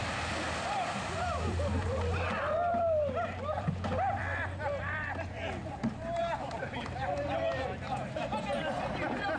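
A few dozen buckets of ice water dumped over a group of men at once, a splashing rush lasting about two and a half seconds, followed by a crowd of men shouting and laughing at the cold.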